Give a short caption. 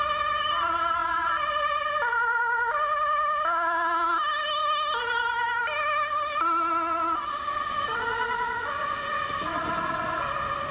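Dutch ambulance's two-tone siren sounding on an urgent run, stepping evenly between a high and a low note.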